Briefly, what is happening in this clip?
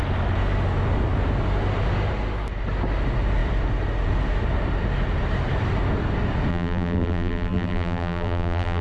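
Triumph Tiger 1200 motorcycle's three-cylinder engine running steadily while riding through town, with wind noise on the microphone.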